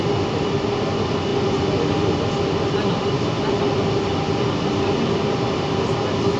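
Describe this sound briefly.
Siemens/Matra VAL 208 rubber-tyred metro train running through a tunnel.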